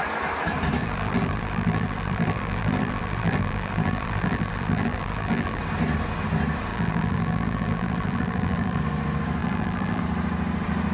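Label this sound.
lawn mower engine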